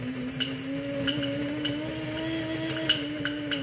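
Electric blade coffee grinder running and grinding almonds. Hard pieces tick against the cup, and the motor's pitch rises slightly. It is switched off at the end and winds down quickly.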